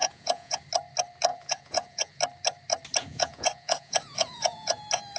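Clock ticking steadily, about four crisp ticks a second.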